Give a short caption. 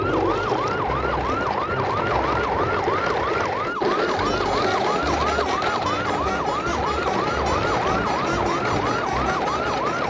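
Siren sounding.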